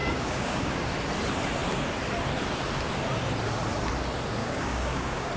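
Ocean surf washing onto a sandy beach: a steady, even rush of breaking waves.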